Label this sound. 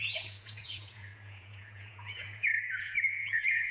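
bird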